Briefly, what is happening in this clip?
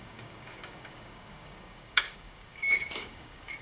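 About five small sharp clicks and taps of plastic connectors and cable clips being handled on a large-format scanner's circuit boards, spread out.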